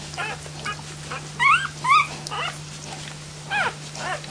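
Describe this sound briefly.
Three-day-old flat-coated retriever puppy crying: a run of short, high squeaks that rise and fall in pitch.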